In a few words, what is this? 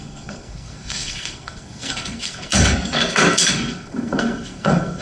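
drum brake hardware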